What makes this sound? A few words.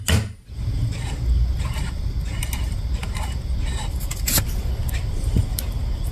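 scrub brush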